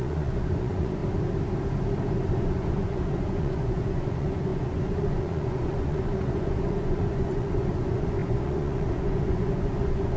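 Steady low road and tyre rumble inside a Tesla electric car's cabin while it drives along at a moderate town speed.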